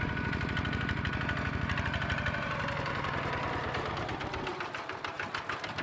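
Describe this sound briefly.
Kubota RT140 single-cylinder diesel engine on a two-wheel walking tractor, chugging steadily under load as it ploughs through mud and growing louder through the stretch.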